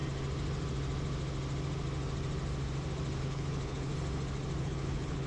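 Helicopter in flight: a steady, loud drone of engine and rotors with a strong low hum.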